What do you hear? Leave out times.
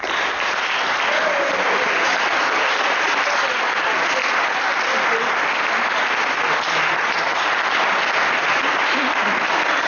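Audience applauding.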